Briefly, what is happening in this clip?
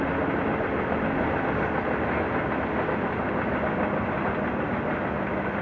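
Diesel-hauled freight train rolling past, its wagons' wheels on the rails making a steady noise that slowly fades.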